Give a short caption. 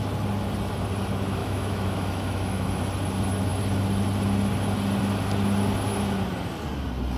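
CAT D6R XL crawler bulldozer's diesel engine running hard as the dozer pushes soil.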